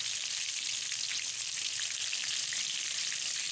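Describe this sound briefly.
Hot oil sizzling steadily in a karahi, with a dense fine crackle, as flour-coated chicken pieces deep-fry.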